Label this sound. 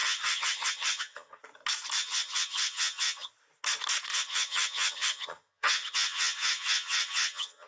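spray bottle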